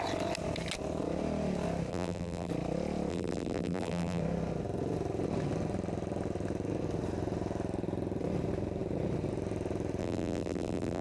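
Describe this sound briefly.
Dirt bike engine running with revs rising and falling as it works along a trail.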